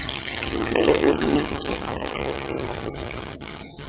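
Thin vinegar sauce poured from a stainless steel bowl through a strainer into a plastic bottle, the liquid splashing and trickling. The pour is loudest about a second in, then settles to a steady trickle.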